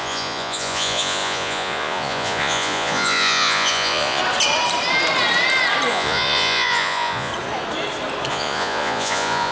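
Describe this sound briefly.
Badminton hall ambience: repeated sharp racket strikes on shuttlecocks and footfalls on the wooden court floor, over indistinct chatter of many voices in a large, echoing hall.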